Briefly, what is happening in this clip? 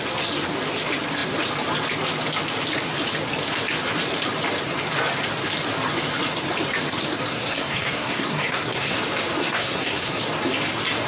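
Crumbed barramundi pieces deep-frying in hot oil in a wok: a steady sizzle thick with small crackles and pops.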